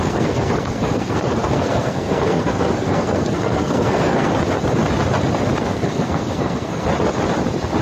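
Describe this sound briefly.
Steady rushing wind and road noise of a bus travelling at highway speed, picked up from a seat by the window.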